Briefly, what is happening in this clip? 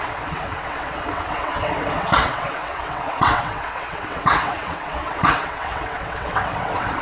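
Rainwater dripping onto a hard surface.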